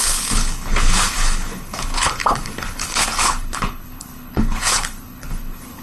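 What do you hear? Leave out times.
Wrapping and cardboard of a 2020-21 Upper Deck hockey card box being torn and crinkled open, with irregular rips and rustles as the box is unwrapped and its packs pulled out.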